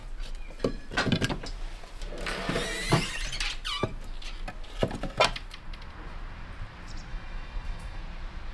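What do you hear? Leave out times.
Split firewood logs knocking against each other and the brick hearth as they are stacked in a fireplace.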